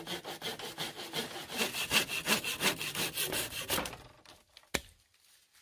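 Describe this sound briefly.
Saw cutting through wood in long runs of quick, even strokes.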